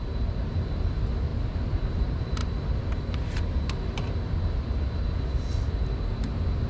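A steady low rumble, with a handful of light clicks and taps as a KelTec CP33 .22 pistol and its magazine are handled after the gun has been shot empty. The sound cuts out completely for a moment near the end.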